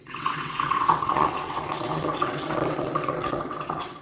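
Liquid pouring in a steady stream from a plastic thermos carafe into a glass mug. It starts about a quarter second in and stops just before the end.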